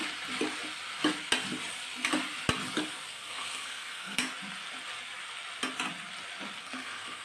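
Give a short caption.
Onions, tomatoes and cubes of elephant foot yam sizzling in oil in a pressure cooker.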